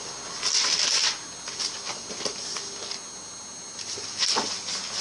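Paper pages of a spiral-bound school notebook being opened and flipped, rustling in two short bursts: about a second in and again near the end.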